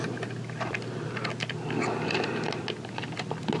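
Scattered plastic clicks and light rubbing from a Transformers Masterpiece MP-19 Smokescreen figure as its parts are turned and flipped by hand during transformation.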